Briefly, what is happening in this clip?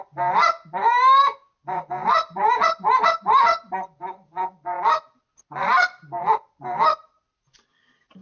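Canada goose call blown by hand as a demonstration of high goose and low goose notes, with clean honks, many of them breaking from a high note to a low one.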